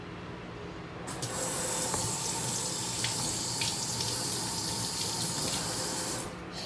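Water running steadily from a kitchen tap for about five seconds, starting about a second in and shutting off near the end, with a few small clicks.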